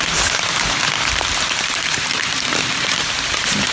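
Rain falling, a steady hiss with many scattered drops ticking on a hammock tarp.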